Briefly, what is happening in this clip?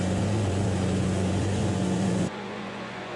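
Wood-Mizer band sawmill machinery running steadily with a strong hum.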